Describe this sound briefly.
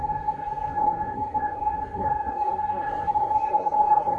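Outdoor tsunami warning siren sounding one long steady tone.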